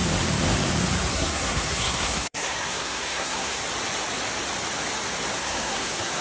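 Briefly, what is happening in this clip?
Floodwater rushing across a street in heavy rain, a steady roar of water.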